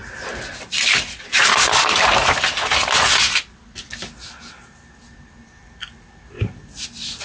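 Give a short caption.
Sheets of paper being handled and slid on a cutting mat.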